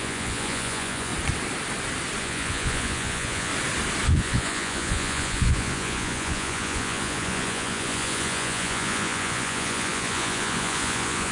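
Steady wash of sea surf, with a few low thumps of wind on the microphone, the loudest about four and five seconds in.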